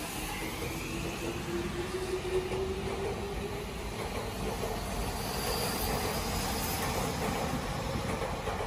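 Electric commuter train pulling away along the platform, its motor whine rising steadily in pitch as it gathers speed, over the rumble of the wheels on the rails.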